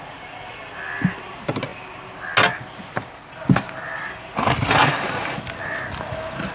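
Crows cawing a few times in the background. Hands handle food on a banana leaf, with a sharp click about two seconds in, a low knock a second later, and a rustle around four and a half seconds in.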